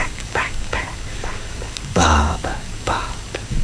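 A man whispering short repeated syllables, quietly, about two or three a second, with one louder, breathier syllable about halfway through.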